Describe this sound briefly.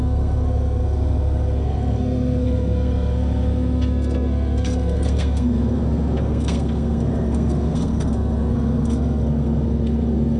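Tow truck's engine running with a steady low hum that shifts pitch a couple of times.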